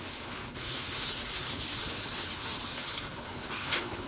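A scratchy rubbing noise in quick repeated strokes, about four a second, lasting a little under three seconds.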